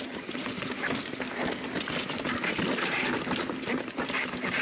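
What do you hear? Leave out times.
Mountain bike descending a rocky dirt trail at speed: tyres rattling and knocking over rocks and roots, with clatter from the chain and frame, in a continuous run of quick knocks.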